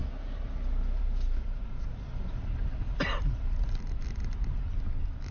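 Steady low rumble of a car's engine and tyres heard from inside the cabin while driving, with one short sharp sound about two and a half seconds in. The sound cuts out abruptly for a moment just before the end.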